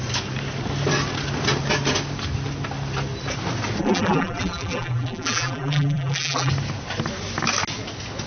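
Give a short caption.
Wet clay being pressed and worked by hand on a wooden board: about ten soft, irregular taps and clicks over a faint low hum.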